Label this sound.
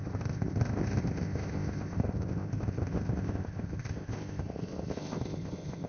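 quad bike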